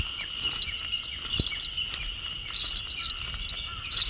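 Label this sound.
waterfall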